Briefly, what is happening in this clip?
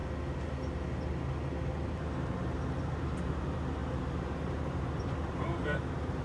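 Engine of a self-propelled farm machine heard from inside the cab, a steady low drone.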